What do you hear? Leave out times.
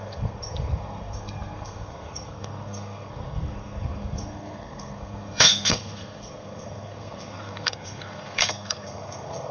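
Three shots from an FX Impact X .25 regulated PCP air rifle, heard from the target end of a 50-yard range, each a sharp crack.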